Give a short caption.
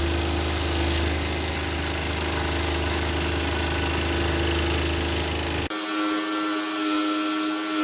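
Pégas 21-inch scroll saw running steadily, its fine fretsaw blade cutting through a thin wooden tree slice.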